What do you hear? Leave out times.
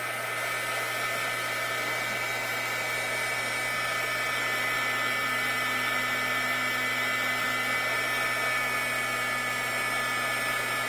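Craft heat gun blowing with a steady whine over rushing air, drying wet watercolour ink on paper.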